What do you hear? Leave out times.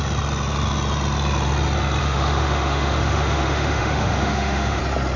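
Kubota M6040SU tractor's diesel engine running steadily under load while working a muddy paddy.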